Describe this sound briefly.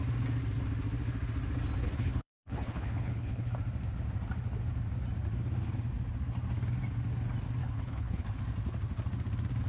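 Quad bike (ATV) engines running steadily under way, a loud, even low drone.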